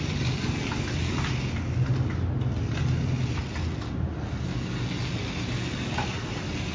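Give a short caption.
Tiny 1:64-scale remote-control toy car's electric motor and gears whirring in short runs as it is driven about, stopping and starting again many times.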